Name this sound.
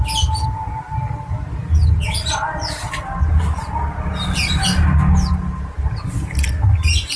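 otter pup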